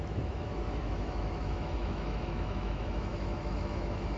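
York package air-conditioning unit running steadily with its compressor on: an even low hum and mechanical rush.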